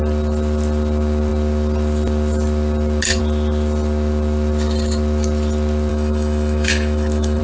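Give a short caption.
A steady electrical hum with a few scattered light clicks and taps as paper, a bamboo skewer and a plastic straw are handled on a wooden tabletop.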